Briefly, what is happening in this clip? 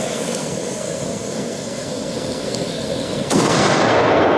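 Cobra Matabrujas firecracker: two small clicks.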